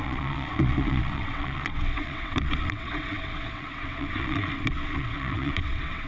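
49er skiff sailing fast in strong wind, heard from a camera mounted on the boat: a steady wash of water and spray with a heavy low rumble of wind on the microphone, and a few scattered sharp ticks.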